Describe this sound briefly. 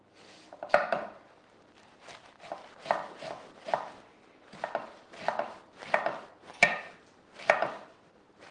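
Chef's knife finely chopping a red onion on a wooden cutting board.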